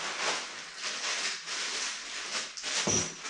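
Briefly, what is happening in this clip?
Clear plastic parts bag crinkling and rustling as it is handled.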